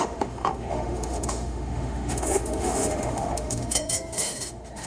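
Metal cutlery clinking in scattered short clinks, in clusters near the start, around three seconds in and around four seconds in, over a steady low background hum.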